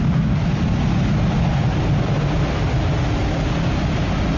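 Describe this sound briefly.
Jet airliner's engines running loud as it rolls down a rain-soaked runway.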